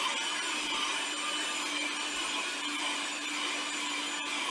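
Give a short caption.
Electric stand mixer with twin beaters running at a steady speed, its motor humming and whirring as the beaters work a stiff flour-and-egg spaetzle dough in a stainless steel bowl.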